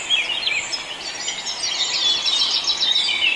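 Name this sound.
sizzling pan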